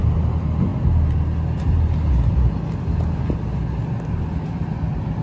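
A car engine running at low revs: a steady low hum that grows more uneven about one and a half seconds in.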